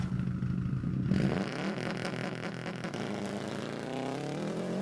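2004 Subaru Impreza WRX STi rally car's turbocharged flat-four engine through a straight-pipe exhaust, driving past under hard throttle. About a second in, the note drops in pitch as the car goes by, then climbs steadily as it pulls away.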